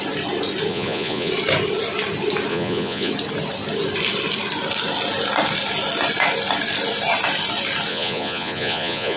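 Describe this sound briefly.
Sliced onions and green chillies sizzling in hot oil in a kadhai.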